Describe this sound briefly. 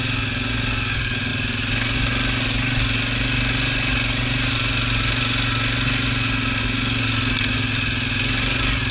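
Single-cylinder four-stroke ATV engine running steadily at a low, even pace while the quad crawls over a rough, rocky trail.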